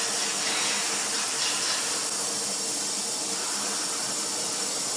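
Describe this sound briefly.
Steady machine hum and hiss from a CNC router during its automatic tool-length measurement at the tool setter.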